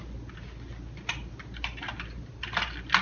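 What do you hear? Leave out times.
Computer keyboard keys clacking irregularly as they are pressed while being wiped down with a bleach wipe.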